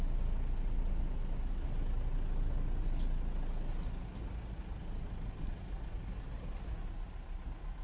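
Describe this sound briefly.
Loud, steady low rumble and rushing of the Teesta river running in flood, brown and churning with rapids.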